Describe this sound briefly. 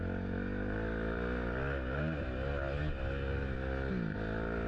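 A 2008 Yamaha YZ450F single-cylinder four-stroke motocross engine under way.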